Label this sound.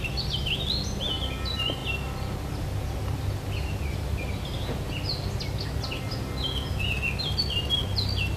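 birds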